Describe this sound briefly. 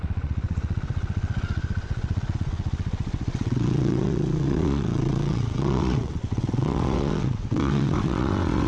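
Dirt bike engine running on a trail ride, its pitch rising and falling with the throttle, and a few sharp knocks from the bike over rough ground.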